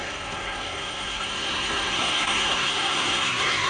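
Electric stand mixer running, its beater churning flour, eggs and milk into a soft spaetzle dough. The motor's hum grows louder about a second in, then falls in pitch near the end as the mixer slows.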